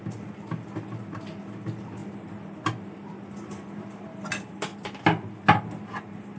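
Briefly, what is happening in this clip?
Scattered light metallic clicks and knocks from a screwdriver and the sheet-metal case of a DD Free Dish satellite receiver as its cover screws are taken out and the case is handled, over a faint steady low hum.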